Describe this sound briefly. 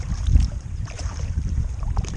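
Kayak paddle blades dipping into calm water.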